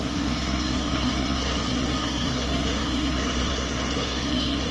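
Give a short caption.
A motor engine running at a steady speed with a low pulsing hum.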